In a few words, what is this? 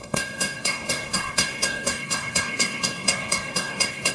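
crossing bell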